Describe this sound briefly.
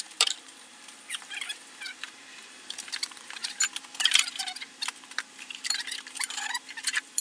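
Steel digging bar prying at the base of a heavy milling machine that sits on steel pipe rollers: an irregular run of metallic clinks, knocks and short rattles as bar, pipes and cast iron strike and scrape.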